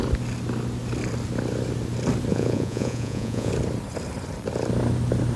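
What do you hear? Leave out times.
Domestic cat purring close up.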